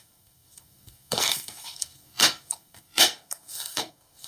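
Plastic DVD case being handled: a brief rustle about one and a half seconds in, then two sharp plastic clicks and a smaller one near the end, as the case is snapped shut and moved.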